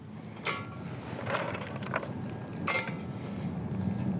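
Small twigs being put into a titanium flat-pack wood stove: about four sharp knocks and clinks of wood against the metal, some with a brief metallic ring.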